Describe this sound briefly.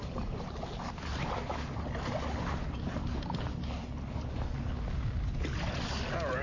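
Boat engine idling with a steady low hum, wind buffeting the microphone, a couple of sharp knocks and indistinct voices.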